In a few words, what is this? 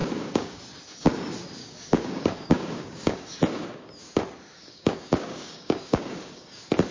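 firework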